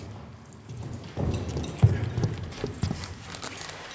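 Work boots stepping on a concrete floor close to a microphone at floor level: a few heavy footfalls, the loudest about two seconds in.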